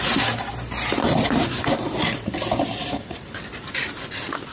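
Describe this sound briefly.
Hands handling and opening a GoPro HERO12 Black's retail box: scraping, rustling and tearing as the seal is removed and the box is opened, in irregular bursts.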